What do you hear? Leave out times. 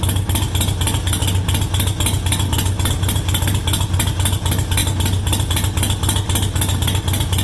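2018 Harley-Davidson Sportster Iron 883's air-cooled V-twin idling steadily through a Cobra Speedster Short exhaust, with an even stream of exhaust pulses and no revving. Its idle is lowered to 800 rpm by a Vance & Hines Fuelpak FP3 tune.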